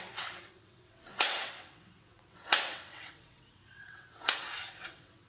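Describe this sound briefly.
Kitchen knife cutting through a tomato, each cut ending in a sharp click as the blade strikes the plate beneath.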